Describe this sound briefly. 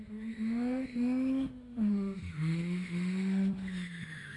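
Mazda RX-8's rotary engine revving high through a drift, the pitch rising and dipping.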